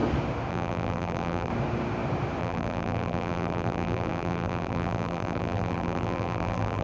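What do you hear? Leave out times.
Interior of an MTR M-Train car.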